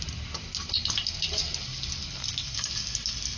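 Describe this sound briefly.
Hot oil crackling and spitting in a metal wok, with scattered sharp pops over a steady low rumble.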